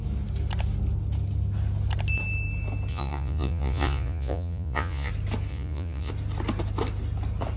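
Metal forks clinking and paper rustling as they are handled, wrapped and packed, with many short scattered clicks over a steady low machine hum.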